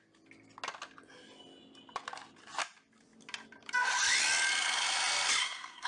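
Handling clicks and knocks, then a Hitachi 14.4 V cordless circular saw triggered twice with no load: each time the motor spins up with a rising whine, runs for about a second and a half and stops quickly, as the saw has a brake.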